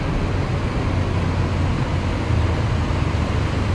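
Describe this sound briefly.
Steady low rumble of distant road traffic under an even outdoor hiss, with no single passing vehicle standing out.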